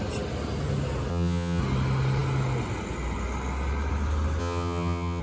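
Road traffic at close range: a city bus running as it pulls past, then a car driving by. A low engine hum drops in pitch about three seconds in, with a brief click near the start.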